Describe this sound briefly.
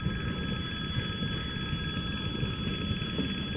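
A freight train of boxcars, containers and tank wagons rolling steadily past, its wheels rumbling on the rails, while the level crossing's electric warning bell rings on without a break.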